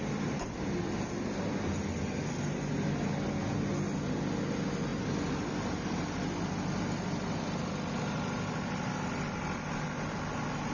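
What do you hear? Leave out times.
Mercedes diesel engine of a 50 kVA ADK generator set running at a constant speed on a test run, an even, unchanging engine drone with a steady low hum.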